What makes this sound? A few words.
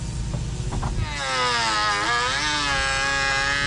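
power planer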